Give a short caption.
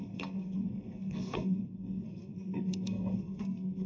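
Computer keyboard keys clicking in short irregular taps.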